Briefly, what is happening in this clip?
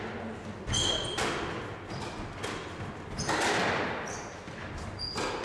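Squash rally.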